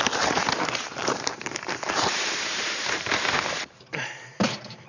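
Grass seed pouring: a loud, dense crackling patter of small seeds that stops abruptly about four seconds in, followed by softer rustling and one sharp knock.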